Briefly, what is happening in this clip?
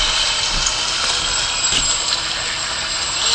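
Atomik Barbwire 17-inch brushless RC speedboat running fast across the water at a distance.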